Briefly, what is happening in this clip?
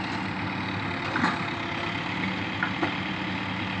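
Case 580G backhoe's diesel engine running at steady revs while pulling a stuck lorry, with a few sharp knocks over it.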